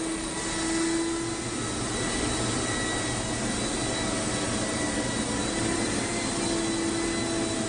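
Commercial Dri-Eaz dehumidifiers and an air mover running for water-damage drying: a steady blowing rush with a fan whine and a hum that fades and comes back.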